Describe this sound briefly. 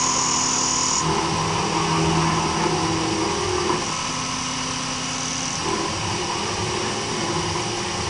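CNC milling machine spindle running while a half-inch slot drill cuts, interpolating a hole out to tapping size in a cast aluminium part under mist coolant. The steady machine whine carries a high whistle for much of the time and shifts in pitch several times as the cut changes.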